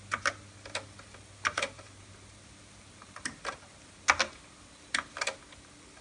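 TRS-80 Model III keyboard keys pressed one at a time, slowly: about six separate keystrokes, each heard as a quick pair of clicks. A low steady hum runs underneath.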